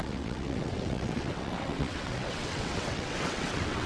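Sea surf breaking against shoreline rocks and washing over them in white foam: a steady rush of water.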